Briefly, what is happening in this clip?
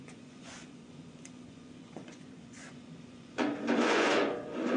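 Low steady hum of shop equipment, with a few light clicks and knocks as a steel connecting rod is lifted off a balancing scale.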